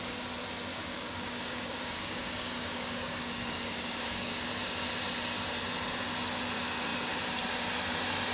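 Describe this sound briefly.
Massey Ferguson 7618 tractor's six-cylinder diesel running under load as it pulls a five-furrow plough through the soil: a steady engine drone that grows louder as the tractor comes closer.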